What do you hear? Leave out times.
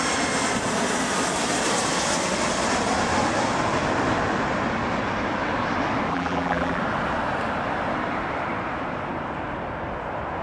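Twin-engine jet airliner on final approach passing low overhead.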